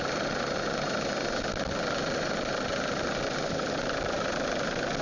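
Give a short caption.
Steady, even engine drone that holds the same level and pitch throughout, with no distinct strokes or revving.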